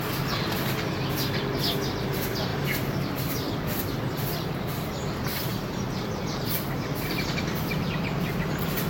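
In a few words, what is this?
birds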